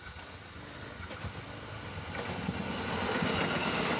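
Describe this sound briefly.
KRL commuter electric multiple-unit train passing on the tracks.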